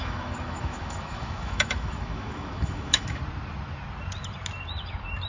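Low rumble of wind on the microphone, with a small bird chirping a few times near the start and again near the end. A few sharp clicks of a metal fork against a ceramic bowl and plate.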